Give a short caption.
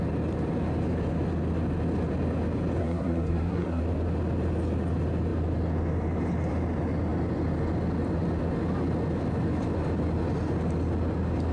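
Airbus A321 jet engines and airflow heard inside the passenger cabin beside the wing during the climb after takeoff: a loud, steady rushing noise with a constant low hum underneath.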